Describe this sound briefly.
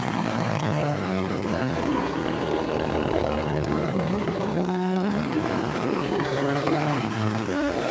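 Ducati 1000DS air-cooled V-twin race bike heard onboard at full throttle.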